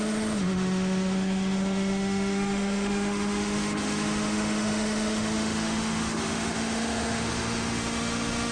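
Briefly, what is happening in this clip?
Race car engine heard from inside the cockpit, pulling hard on track. Its pitch climbs steadily through each gear and steps sharply at each of several gear changes.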